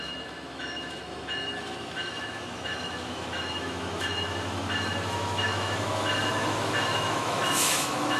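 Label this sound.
diesel locomotive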